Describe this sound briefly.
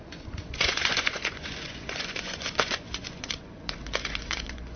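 Small clear plastic bags of round resin diamond painting drills crinkling as they are handled and flattened between the fingers. The crinkling comes in irregular spells with brief lulls.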